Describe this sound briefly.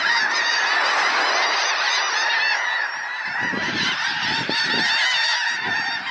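Large mixed flock of shorebirds and laughing gulls calling over one another without pause, a dense chorus of short calls. A low rushing noise comes and goes underneath.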